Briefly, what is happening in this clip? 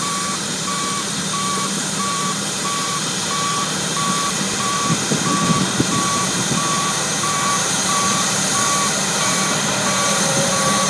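Crawler dozer's diesel engine running steadily while its backup alarm beeps evenly as it reverses.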